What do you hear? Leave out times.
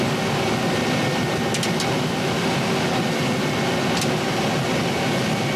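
John Deere 9600 combine running steadily while harvesting soybeans, heard as an even drone from inside the cab, with a few faint clicks.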